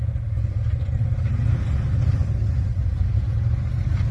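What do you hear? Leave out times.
Engines of several side-by-side UTVs running as they crawl down bare rock.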